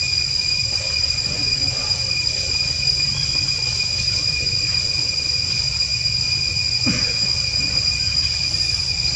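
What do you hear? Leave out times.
Steady, high-pitched chorus of insects droning without a break, over a low steady rumble, with a few faint ticks.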